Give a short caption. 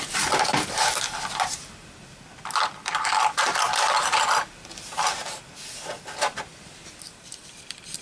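Small hard tools being rummaged through and handled, rattling and clattering in four bursts.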